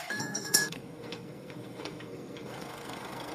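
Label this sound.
spoon and cup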